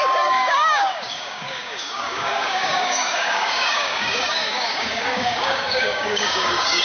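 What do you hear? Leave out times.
A basketball dribbled on a hardwood gym floor during live play, under the overlapping chatter and calls of spectators and players, all echoing in a large gymnasium.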